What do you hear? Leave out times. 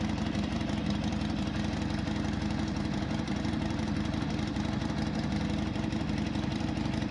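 Harley-Davidson Sportster Iron 883's air-cooled, fuel-injected Evolution 883 cc V-twin idling steadily, just started. It is circulating fresh oil: the pump draws it from the oil tank up through the engine after an oil change.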